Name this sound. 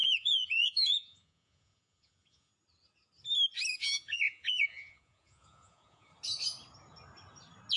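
magpie-robin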